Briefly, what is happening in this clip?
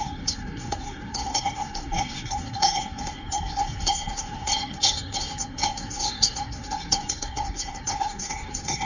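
Cowbells on grazing cows clanking unevenly as the animals move their heads, several bells ringing at once.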